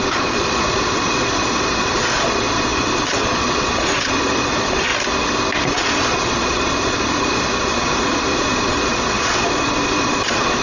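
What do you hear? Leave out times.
Pick-and-place machine running while picking up HDMI connectors: a steady mechanical hum with irregular sharp clicks and ticks, thicker in two bursts, as the head moves and grabs parts.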